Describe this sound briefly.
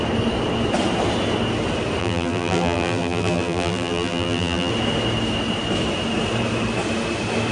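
A New York City Subway A train approaching through the tunnel and pulling into the station.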